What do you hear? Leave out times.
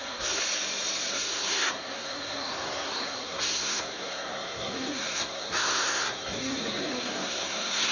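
Budget bagged cylinder vacuum cleaner running with a steady motor whine and rushing airflow, during an airflow comparison between two machines.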